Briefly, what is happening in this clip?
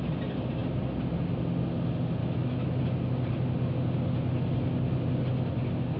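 Steady ride noise heard from inside a moving vehicle: a low engine or motor drone over road rumble.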